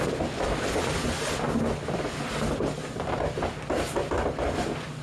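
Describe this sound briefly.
Irregular crinkling and rustling of a plastic raincoat against the vinyl of an inflated pool, with short squeaks and soft bumps as a person leans over and climbs into it.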